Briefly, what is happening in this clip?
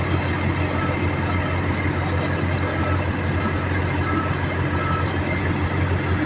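Concrete mixer truck's diesel engine idling steadily, with a constant low hum.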